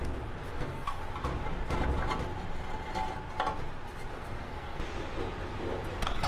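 Metal scraper scraping old gasket material off the flanges of an engine oil pan and engine cover: irregular scrapes with sharp clicks of metal on metal.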